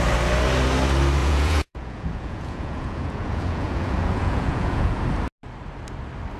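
A road vehicle's engine running close by, its pitch rising slightly, cut off abruptly about one and a half seconds in. Steady street traffic noise follows.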